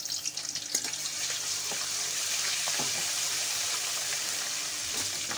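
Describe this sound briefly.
Ginger, garlic and green chilli paste sizzling in hot ghee in a metal karahi, stirred with a metal ladle.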